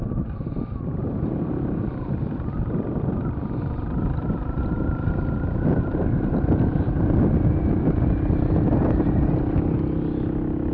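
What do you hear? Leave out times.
Motorcycle engine running on the move, with wind rumbling on the camera microphone.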